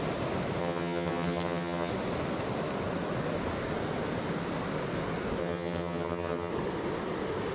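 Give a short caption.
Shallow rainforest creek rushing steadily over small rapids and rocks: an even, continuous water noise.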